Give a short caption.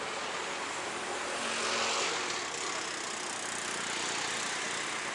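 Steady road traffic noise.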